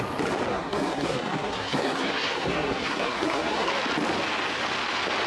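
Fireworks display going off: many bangs and crackles in quick succession, overlapping into an unbroken barrage.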